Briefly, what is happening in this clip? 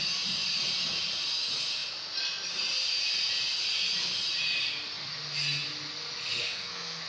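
Ryu RCO180 7-inch (180 mm) abrasive cut-off saw, 900 W, cutting through a steel bar.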